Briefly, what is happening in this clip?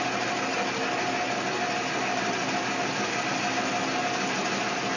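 Metal lathe running steadily, with an even whine that holds one pitch throughout.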